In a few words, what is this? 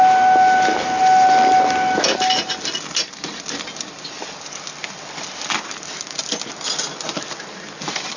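coal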